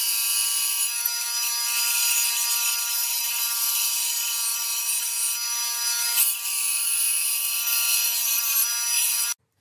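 Benchtop band saw running and cutting through a wooden board: a steady whine under the hiss and rasp of the blade in the wood. It stops suddenly near the end.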